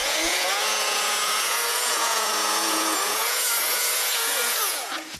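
Greenworks 40V cordless electric chainsaw cutting through a large log, its motor whine sagging and recovering in pitch under load as the battery runs low. It winds down and stops about five seconds in as the cut finishes.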